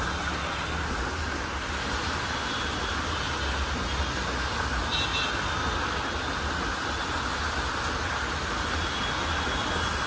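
Heavy rain and traffic on a flooded road: a steady wash of rain and tyres through water over a low rumble of bus and car engines. A short high tone sounds about five seconds in.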